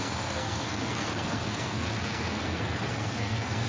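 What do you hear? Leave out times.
Steady city traffic on a rain-wet street: engines running over a low rumble, with a continuous hiss of tyres on wet asphalt and rain.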